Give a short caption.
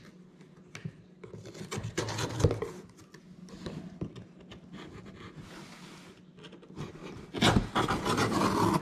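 A cardboard shipping box is cut open with a knife and its flaps are pulled back: scraping and rubbing of blade, tape and cardboard in several bursts.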